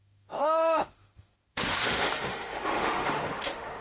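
A shooter's short shouted call for the clay, then about a second later a single shotgun shot that rings out and fades over about two seconds.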